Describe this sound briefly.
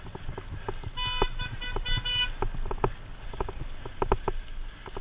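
Cyclocross bike rattling and clattering over bumpy grass and dirt at speed, with wind noise.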